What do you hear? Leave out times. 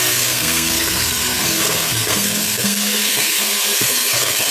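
Marinated chicken legs frying in hot oil in a cast-iron cocotte: a steady, dense sizzle.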